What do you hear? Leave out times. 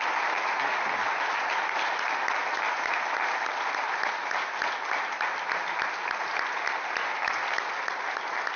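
Audience applauding steadily.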